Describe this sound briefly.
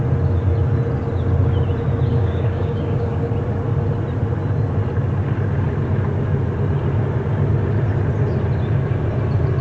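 English Electric Class 37 diesel locomotive working under power, its V12 engine giving a steady low drone as it hauls a train of wagons.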